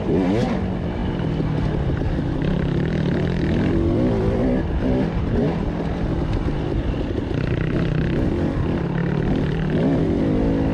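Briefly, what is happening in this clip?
Off-road motorcycle engine under way, its pitch rising and falling again and again as the throttle is worked.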